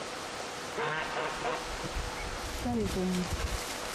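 Mostly near silence, broken by a few faint quacking calls of herded ducks, a short cluster about a second in and another near three seconds.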